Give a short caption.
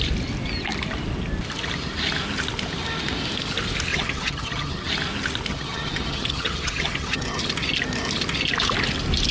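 Bare feet splashing and sloshing through shallow, ankle-deep floodwater, step after step in an uneven rhythm, over a low wind rumble on the microphone.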